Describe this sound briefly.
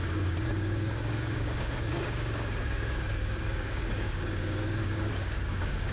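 BMW GS adventure motorcycle's engine running while riding slowly up a dirt trail.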